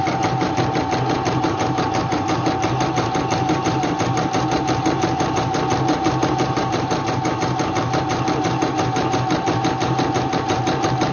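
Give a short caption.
CNY portable embroidery machine stitching a design, its motor running with a fast, even needle rhythm.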